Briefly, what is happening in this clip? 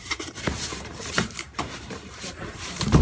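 A cardboard shipping box being unpacked: plastic packing straps pulled off, packing tape slit with a knife, and the cardboard flaps and plastic wrapping of a rolled foam block handled. It comes as a run of irregular clicks, rips, knocks and scrapes.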